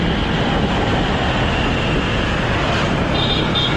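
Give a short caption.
Motorcycle engine running while riding on the open road, with wind rumbling on the microphone.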